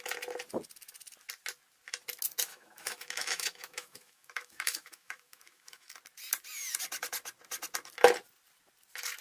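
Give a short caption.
Hard plastic 3D-printed clamp parts, screws and a threaded rod are handled and fitted together, giving scattered clicks, taps and light scraping.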